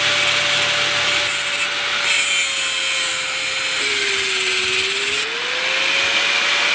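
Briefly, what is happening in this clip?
Corded angle grinder with a cut-off wheel cutting through a seized sway bar end link: a steady motor whine with the hiss of the wheel grinding through the metal.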